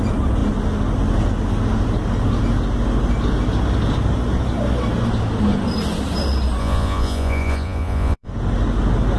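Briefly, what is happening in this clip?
Mercedes-Benz OF-1721L BlueTec 5 bus's front-mounted diesel engine running steadily under way, with road noise.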